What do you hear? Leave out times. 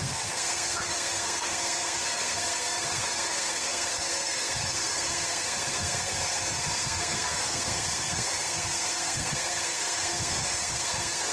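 Steady whirring machine hum with several held tones, under irregular low rumbling and a few faint light clicks.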